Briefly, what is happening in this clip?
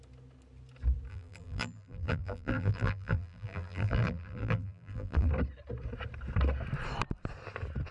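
A steady low hum on the boat.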